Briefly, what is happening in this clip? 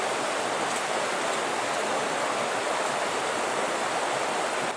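Stream running under a footbridge.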